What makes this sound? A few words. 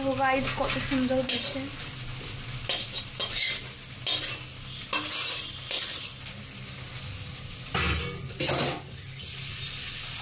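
spatula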